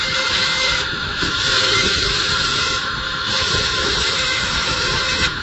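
Band saw ripping timber into thin boards: a steady hiss of the blade cutting through the wood over a constant machine tone, easing off briefly about three times as the feed changes.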